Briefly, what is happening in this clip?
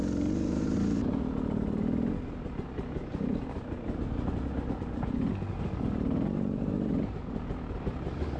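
Enduro dirt bike engine revving in repeated short throttle bursts as it is ridden over rough ground.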